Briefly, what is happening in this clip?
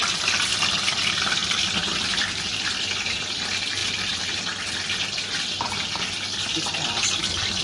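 Besan-battered potato slices deep-frying in hot oil: a steady sizzle with scattered pops and crackles.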